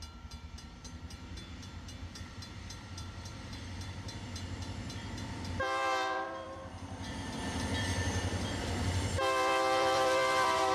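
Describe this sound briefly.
BNSF diesel freight train running past, with rumbling wheel and rail noise over the locomotive's low engine hum.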